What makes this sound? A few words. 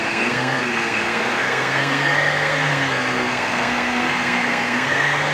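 electric motor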